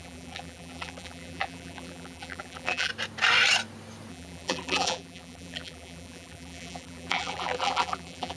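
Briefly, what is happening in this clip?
A small metal tin being handled and opened by hand: a few sharp metallic clicks and two short stretches of scraping and rubbing as the lid and the cards inside are moved.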